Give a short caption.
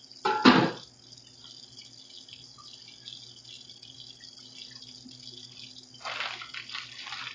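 Kitchen range hood fan running with a steady hiss and low hum over a stockpot of seafood boil left to soak.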